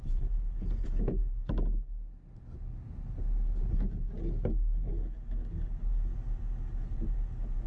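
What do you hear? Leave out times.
Wooden pieces, a plywood panel and a 2x4 brace, knocking and scraping on a plywood tabletop as they are handled and set in place, a series of irregular knocks and scrapes. A steady low hum runs underneath.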